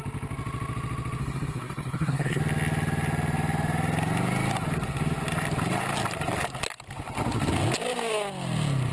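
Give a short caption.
Kawasaki Versys 650 parallel-twin engine running hard in low gear over rough ground.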